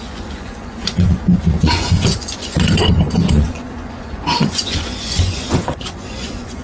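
Brass plumbing fittings and a hand tool being handled at a wall water outlet: irregular knocks and rustling in clusters, then a few small metallic clicks near the end.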